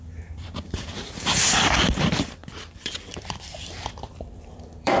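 Rustling, crunching handling noise from the phone being moved about, loudest for about a second near the middle, with scattered light clicks and a second short rustle near the end.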